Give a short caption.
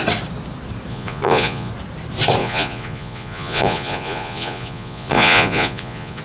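Cleaver chopping a cucumber on a thick wooden chopping board.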